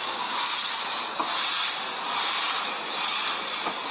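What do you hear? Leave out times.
Steam locomotive, BR Standard Class 4 tank No. 80072, pulling away slowly.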